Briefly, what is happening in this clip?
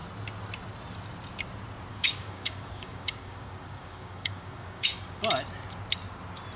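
Sharp metallic clicks at irregular intervals from a hand-crank winch's ratchet as the cable is let out to lower a heavy load. A steady chorus of crickets runs underneath.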